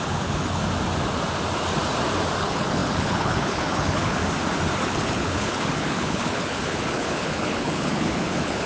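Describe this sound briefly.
Ocean surf breaking on a sandy beach: a steady rushing wash that swells and eases slowly.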